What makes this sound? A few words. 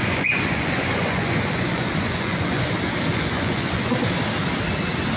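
ambience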